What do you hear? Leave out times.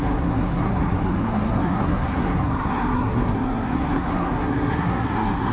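Kawasaki Ninja H2's supercharged inline-four heard from the rider's position at highway speed, under a heavy rush of wind and road noise.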